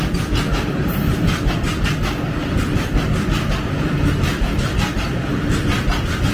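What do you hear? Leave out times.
Freight train running past at speed: a steady loud rumble with the wagons' wheels clattering rapidly over the rail joints.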